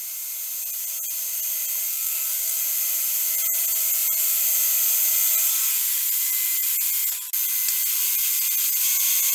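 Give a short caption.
Milling machine face-milling a steel block: a steady high cutting hiss from the face mill's inserts, with a faint steady whine in parts.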